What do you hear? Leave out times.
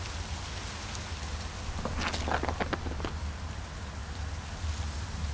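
Steady outdoor hiss of wind through dry leaves and grass.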